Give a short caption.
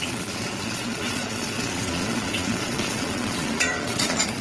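Fish paste deep-frying in hot oil in a wok, a steady sizzle and crackle as it cooks until dry.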